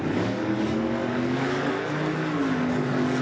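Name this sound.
race car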